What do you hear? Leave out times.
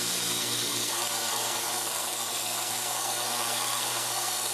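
Belt grinder running with a 5160 steel knife blade held against the belt.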